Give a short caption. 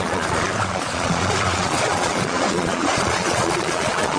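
Small sea waves lapping and sloshing against shoreline rocks, a low steady wash of water with little trickling splashes.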